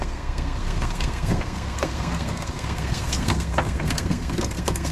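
Cast net full of herring being hauled up out of the water and over a boat, water dripping and splashing off the mesh in scattered short splats over a steady low rumble.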